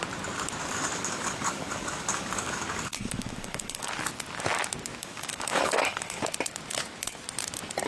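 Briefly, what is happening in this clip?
Wood fire crackling in a steel fire bowl as split softwood sticks catch over the kindling.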